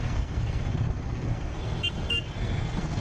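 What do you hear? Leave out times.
Loud, steady wind and engine rumble on a moving motorcycle, heard from the pillion seat.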